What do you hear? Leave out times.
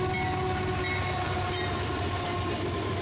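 Canadian Pacific freight train rolling through at speed behind three GE diesel locomotives.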